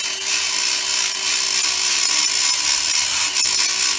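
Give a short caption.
Corded handheld rotary tool running at high speed and grinding on a carburettor's metal throttle base plate by the throttle shaft.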